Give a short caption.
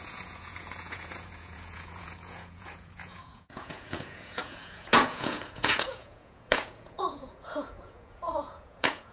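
Inline skates and a body slamming onto concrete steps and pavement as a rollerblader falls on a stair set: a run of sharp, hard knocks and clatters.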